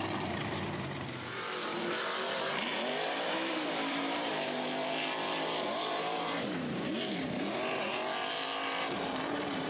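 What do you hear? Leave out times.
Mud-bog trucks' engines revving hard as they plow through a mud pit.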